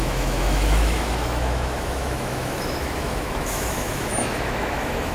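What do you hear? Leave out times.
Road traffic.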